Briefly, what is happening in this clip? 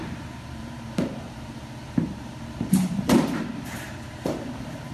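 Softball bat hitting softballs.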